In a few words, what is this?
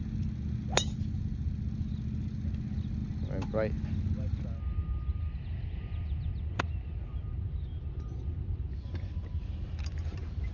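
golf club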